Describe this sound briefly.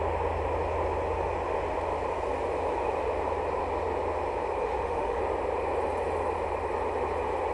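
Steady rumble of a Corail passenger train crossing a high stone viaduct, heard from below, with a constant hiss over it.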